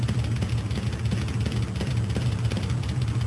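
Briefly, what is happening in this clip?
Heavy-metal drum kit played at speed: a rapid, unbroken string of bass-drum beats with cymbals crashing over it, in live concert sound.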